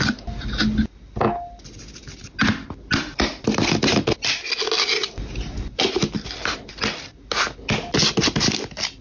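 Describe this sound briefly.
Close-up kitchen handling sounds: a glass mixing bowl picked up and set down, with many quick taps, clinks and scrapes as ingredients go in and are stirred against the glass.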